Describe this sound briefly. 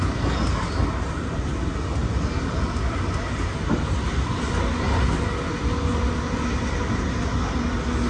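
V set intercity electric train running along the track, a steady rumble of wheels on rail heard from the side of the carriage.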